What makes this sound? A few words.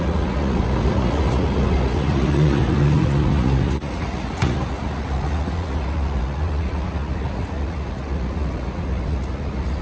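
traffic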